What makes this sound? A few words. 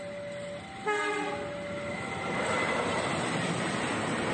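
freight train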